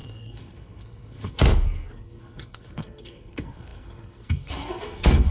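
Fire engine cab doors slammed shut twice, one heavy thump a little under one and a half seconds in and another near the end, with a few lighter knocks between, over the engine's steady low idle.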